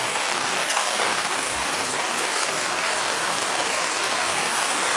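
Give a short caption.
A steady, even rush of water, loud and unbroken, with no separate drips, splashes or steps standing out.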